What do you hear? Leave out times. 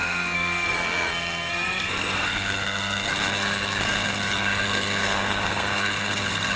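Model airplane's motor and propeller heard from the onboard camera, running steadily with a pitched whine and wind rush.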